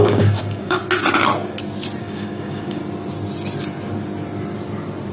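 Kitchen utensils and a pan clinking and knocking, several sharp strikes in the first second and a half, then only a steady low hum.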